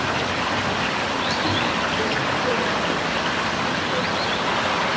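Steady rush of water pouring from a spout into a pool, with a couple of faint high chirps about a second and a half and four seconds in.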